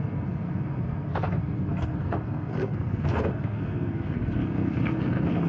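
Steady low rumble of street traffic, with a handful of sharp clinks of metal utensils against steel pots between about one and three seconds in.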